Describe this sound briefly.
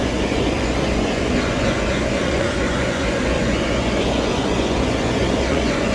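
Handheld gas pencil torch burning with a steady hiss while its flame heats a badge on a truck's body.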